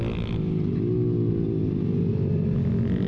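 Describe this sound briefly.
Pit bike's single-cylinder four-stroke engine heard onboard while racing, the revs climbing and falling over and over through gear changes and braking for corners, with other pit bikes close by.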